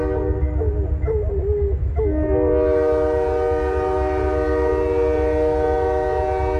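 Freight train's locomotive air horn sounding a steady chord, a short blast at the start and a long one from about two seconds in that stops near the end, over the low rumble of the passing train. Between the blasts a dog howls along with the horn.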